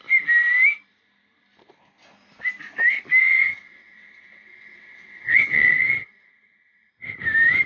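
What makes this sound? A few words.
whistle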